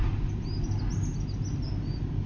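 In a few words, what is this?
birds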